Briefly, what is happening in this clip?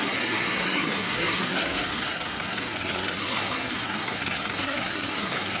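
Tractor engine running steadily while it drives a tractor-mounted round-bale wrapper for haylage, with a faint high whine above the engine note.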